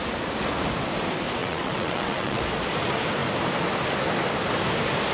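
Sea surf breaking and washing over a rocky shore: a steady rush of waves, which cuts off suddenly near the end.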